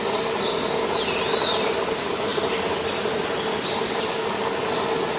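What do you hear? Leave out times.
Small birds giving many short, high chirps scattered all through, over a steady background rush with a faint constant hum.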